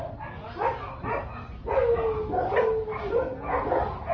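Several puppies yipping and whining over one another, a constant noisy chorus, with a few longer drawn-out whines about two seconds in.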